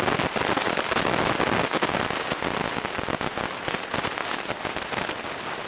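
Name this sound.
snapping shrimp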